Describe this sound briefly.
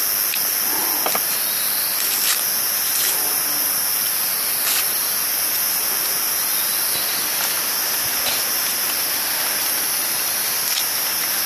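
Steady, high-pitched chirring of insects, with scattered light clicks and knocks.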